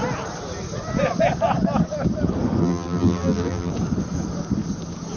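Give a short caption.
Wind buffeting the microphone on an exposed summit, with indistinct voices of people standing around.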